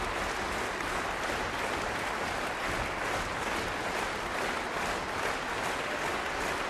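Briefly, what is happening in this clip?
Concert-hall audience applauding.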